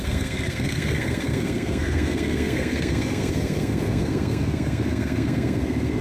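A small engine running steadily at an even pace.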